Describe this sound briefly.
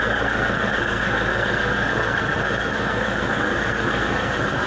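Van diesel engine idling steadily just after starting. This is its first run after a new fuel filter housing was fitted and the fuel system hand-primed.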